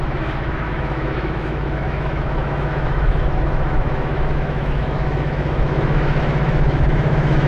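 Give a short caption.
Diesel locomotives hauling a loaded wheat train, approaching and passing close by.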